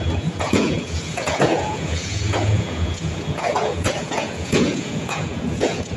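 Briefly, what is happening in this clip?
Fireworks going off.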